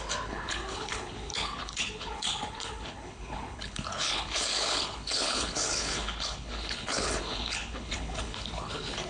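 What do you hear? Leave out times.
Close-miked sounds of eating sea snails: chewing and sucking the meat from the shells.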